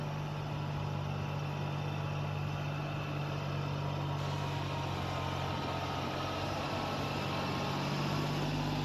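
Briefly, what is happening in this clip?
New Holland TT45 tractor's diesel engine running steadily as the tractor works through paddy mud on cage wheels.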